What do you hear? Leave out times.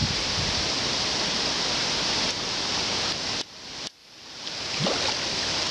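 Shallow creek water running over a riffle.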